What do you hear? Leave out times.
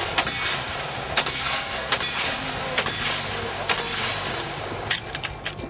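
AR-15 carbine fired semi-automatically.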